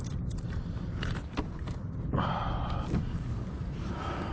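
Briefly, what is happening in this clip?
Steady low wind and water noise from a kayak on open ocean, with scattered clicks and knocks.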